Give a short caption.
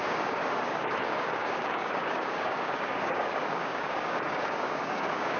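Steady rush of wind over the onboard camera of an FPV Raptor radio-controlled plane in flight, mixed with its electric motor and propeller noise. A faint whine comes and goes.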